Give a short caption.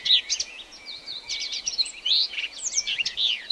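Small birds chirping and calling.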